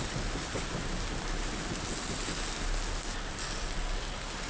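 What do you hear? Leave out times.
Wild boar meat on skewers sizzling over a charcoal grill.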